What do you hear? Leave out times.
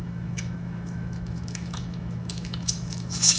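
Cooked lobster tail being picked apart by hand with long nails and eaten: scattered wet squishes and sharp clicks.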